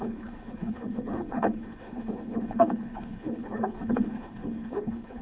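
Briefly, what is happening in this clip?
Irregular knocks and taps on a wooden outrigger canoe, with water lapping at the hull, as a fisherman handles a handline coil; a low steady hum runs underneath.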